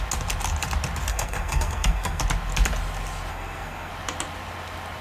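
Typing on a computer keyboard: a quick run of key clicks for about three seconds, then a few scattered clicks.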